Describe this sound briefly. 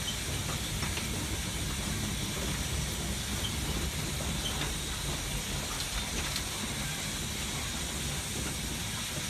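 Steam locomotive heard from inside its cab: a steady low rumble with a constant hiss of steam, and a few faint clicks.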